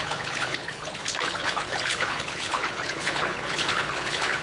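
Soapy water sloshing and splashing in a plastic washbasin as a small poodle is scrubbed and rinsed by hand, with many small irregular splashes and trickles.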